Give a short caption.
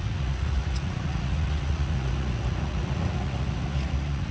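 Steady low outdoor rumble, like wind on the microphone or distant traffic, with a couple of faint ticks and a faint short call.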